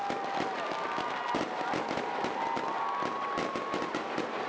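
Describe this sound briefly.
A crowd applauding and cheering, with dense claps close to the microphone.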